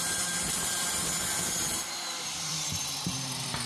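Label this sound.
power drill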